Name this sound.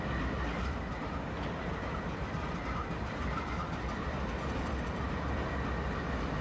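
freight train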